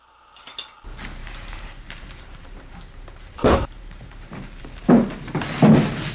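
Ceramic ashtray being set down and handled on a towel-covered table among metal tools: one sharp knock about three and a half seconds in, then three softer thumps.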